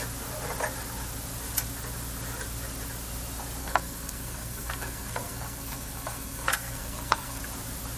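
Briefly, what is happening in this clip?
Irregular small clicks, taps and short scrapes of hand tools working on metal parts inside an amplifier, over a steady low hum.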